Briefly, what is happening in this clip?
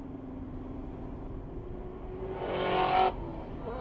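Police siren wailing in slow cycles: the pitch rises quickly, holds.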